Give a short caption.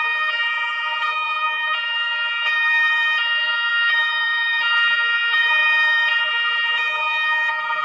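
Two-tone sirens of several police patrol cars and motorcycles sounding together, each switching steadily between a high and a low note, out of step with one another.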